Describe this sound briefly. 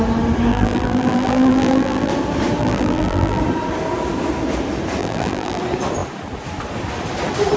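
Mumbai suburban local electric multiple-unit train pulling away.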